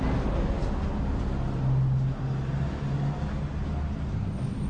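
Street traffic: a motor vehicle's engine running close by, a steady low rumble that swells for a second or two about two seconds in.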